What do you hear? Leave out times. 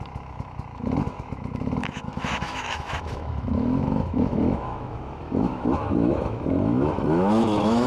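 Dirt bike engine revving hard under load while climbing a steep dirt slope.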